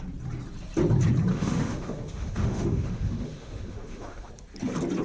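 Water sloshing and lapping against the hull of a small boat at anchor, louder for a couple of seconds about a second in.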